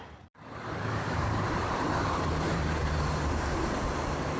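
A Kobe Municipal Subway train running slowly into a station platform: a steady low rumble of motors and wheels with a faint hum, starting after a brief gap about half a second in.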